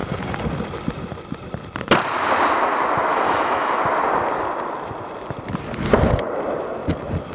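A single shotgun shot about one and a half seconds in, a sharp crack that rolls away through the forest in a long echo lasting about three seconds. A second, shorter burst of noise follows about five and a half seconds in.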